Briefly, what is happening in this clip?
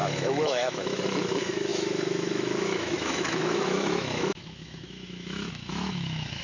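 Yamaha TTR-90 dirt bike's small single-cylinder four-stroke engine running steadily at a fairly constant speed.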